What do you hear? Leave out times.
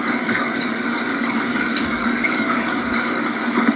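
Steady rushing hiss of an old camcorder tape's background noise, with a few faint ticks.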